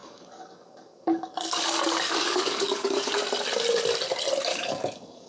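A clink about a second in, then about four cups of water poured from a glass measuring cup into a cold brew coffee pitcher for about three and a half seconds, the pitch of the filling rising as the pitcher fills, before the stream stops.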